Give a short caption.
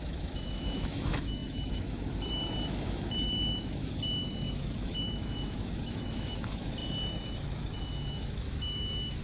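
Flatbed recovery truck's diesel engine running close by.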